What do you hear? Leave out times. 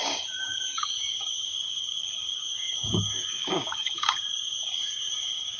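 A steady, high-pitched drone of insects calling from the mangroves. Occasional knocks and thumps sound in the wooden boat.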